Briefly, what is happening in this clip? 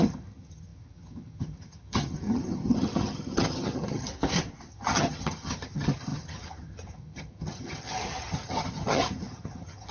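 A cardboard box being opened by hand: irregular knocks, scrapes and rustles of cardboard and packing tape as the tape is worked loose and the flaps are pulled open.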